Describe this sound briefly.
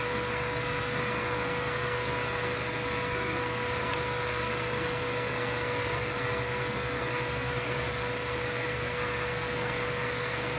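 TIG welding on stainless pipe: a steady electrical hum from the Miller welder and arc.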